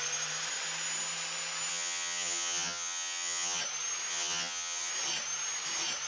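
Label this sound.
angle grinder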